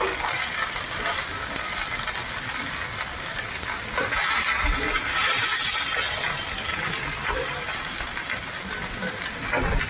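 Sliced squash and onions sizzling in a frying skillet, browning, while a spoon stirs and turns them. The stirring gets louder and scrapier about three and a half to five and a half seconds in, with a few sharp taps of the spoon against the pan along the way.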